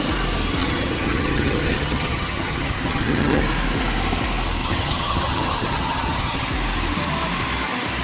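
Several motorcycle engines idling and running at low speed together, a steady mixed rumble.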